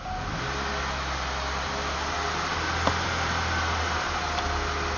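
A steady machine hum with a fan-like rush starts up just after the beginning and runs on evenly, with a light click near the middle and another near the end.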